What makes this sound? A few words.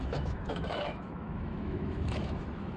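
fish handling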